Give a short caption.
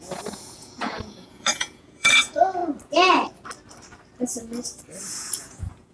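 Fork and fingers clinking against a glass plate in a few sharp taps.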